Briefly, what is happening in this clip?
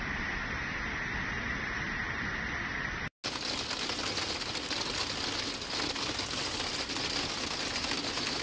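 Rushing floodwater: a steady wash of noise.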